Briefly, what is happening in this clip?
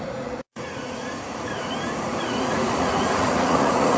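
Düwag light-rail trams running close by on street track.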